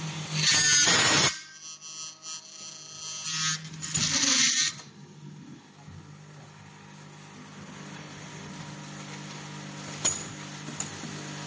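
Automatic screw-installing machine driving screws into an aluminium floor-wiper profile: two loud, roughly one-second bursts of machine noise over a steady hum, then two sharp clicks near the end.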